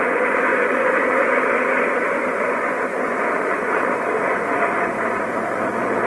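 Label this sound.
aircraft engine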